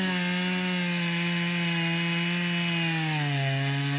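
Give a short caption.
Stihl 661 two-stroke chainsaw running at full throttle while ripping a log lengthwise in an Alaskan chainsaw mill.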